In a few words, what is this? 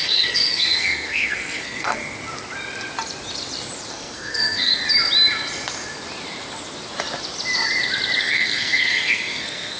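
birds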